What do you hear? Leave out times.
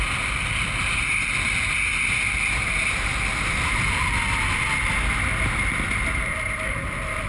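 Wind rushing across a skydiver's helmet-camera microphone during a parachute descent.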